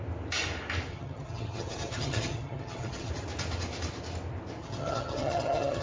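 Hand-sanding a small metal embroidery-machine part with sandpaper: a run of short scratchy rubbing strokes, the sharpest about half a second in. The part is worked down so the new rotary hook will slide in past the marks left by its tight lock.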